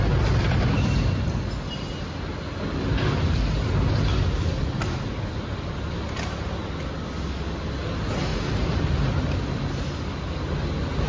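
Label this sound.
garbage truck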